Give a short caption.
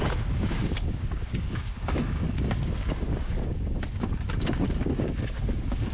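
Steady wind buffeting the microphone, with waves slapping and splashing irregularly against the hull of a small wooden fishing boat at sea.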